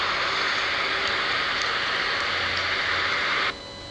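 A steady hiss of background noise that cuts off abruptly near the end, leaving a much quieter background.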